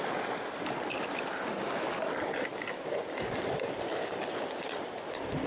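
Steady hiss of sea and wind on a rocky shore, with scattered small clicks and rustles as a fishing rod and spinning reel are handled.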